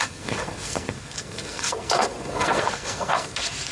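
Paper and a pencil being handled and passed back across a table: a few short rustles and light knocks.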